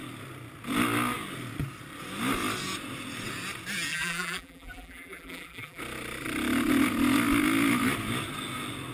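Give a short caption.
Motocross motorcycle engines revving hard and easing off again and again as bikes race past on the track.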